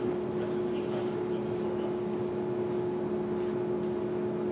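Room tone: a steady hum with a constant low tone and an even background hiss.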